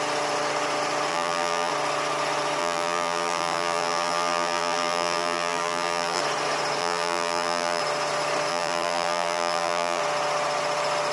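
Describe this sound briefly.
Truck-mounted ladder lift running steadily: an even mechanical hum with a few held whining tones that keeps the same pitch and level throughout.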